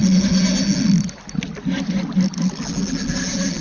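Fishing reel buzzing under the pull of a hooked, running king salmon. The steady buzz breaks up a little over a second in and then carries on in fits.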